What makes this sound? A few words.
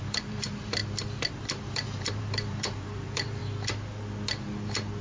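ratchet wrench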